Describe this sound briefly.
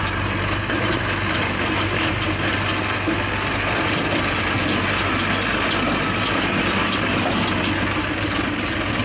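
Diesel engines of a JCB 3DX backhoe loader and farm tractors running steadily with a low drone, with a few sharp knocks now and then.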